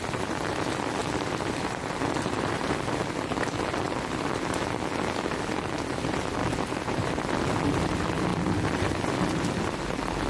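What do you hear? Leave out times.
Heavy rain falling steadily, an even hiss of drops on hard surfaces, with a low rumble coming and going underneath.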